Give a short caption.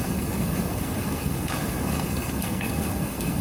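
Steel wrench and socket clinking and clicking against the nuts and bolts of a hydraulic reservoir mount as they are loosened.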